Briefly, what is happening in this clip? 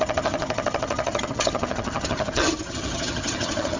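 IMT 542 tractor's diesel engine idling steadily.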